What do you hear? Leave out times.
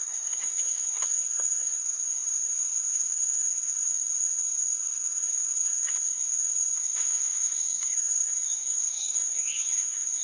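Insects droning steadily in one high-pitched band.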